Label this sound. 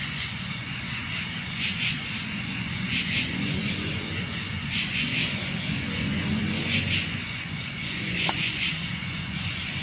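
cricket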